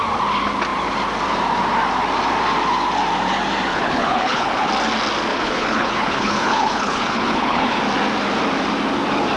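A pack of Hot Stox stock cars racing, their engines running hard together in a steady, loud din with one engine note wavering and slowly falling.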